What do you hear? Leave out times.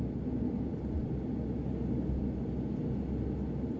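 Dash 8 Q400's Pratt & Whitney PW150A turboprop engines and propellers, heard inside the passenger cabin as a loud, steady low drone while the aircraft rolls out on the runway after landing.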